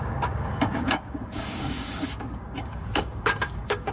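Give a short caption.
DeWalt 20V cordless impact wrench run in several short bursts, spinning bolts into the transmission crossmember, with a steady whine during the longest run. Sharp clanks and clicks of the socket and metal parts between the runs.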